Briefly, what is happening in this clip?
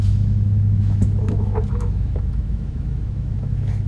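Light clicks and rustles from a carbon-fibre drone frame and its wiring being handled and fitted together, over a steady low hum.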